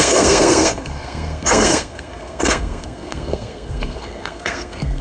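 A person slurping strands of cheesy pancit canton noodles off a fork, with one long loud slurp at the start and two shorter ones within the next two seconds. After that come quieter chewing and small clicks.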